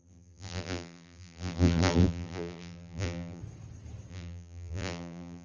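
A budgerigar flapping its wings in a few short bursts, the loudest about two seconds in, with sharp knocks near three and five seconds.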